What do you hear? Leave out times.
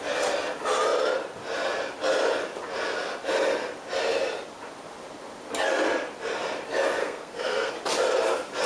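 A man's heavy, fast breathing during jumping split lunges.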